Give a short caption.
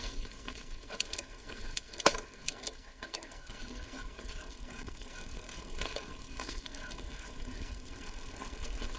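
Mountain bike ridden over a wet, rooty forest trail: tyres on mud and roots, with the frame and chain rattling and clicking over the bumps and a low rumble throughout.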